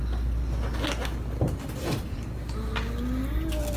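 Small handling clicks at the table, then a child's brief hum for about a second and a half. Near the end comes a crunchy bite into a puffed corn snack.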